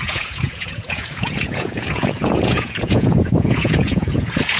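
Strong wind buffeting the microphone over a rough sea washing against a small boat, with the gusts loudest about three seconds in.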